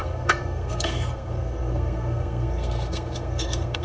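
A metal spoon faintly scraping and clicking against a small ceramic dish as honey is scraped out of it into a larger bowl, over a low steady hum.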